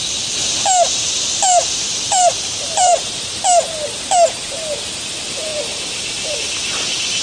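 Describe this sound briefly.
Yellow-billed cuckoo calling.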